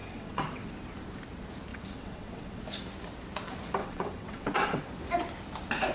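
Plastic ride-on toy car and a crawling baby on a hardwood floor: a sharp knock right at the start, then scattered taps and knocks, with a few short high squeaks.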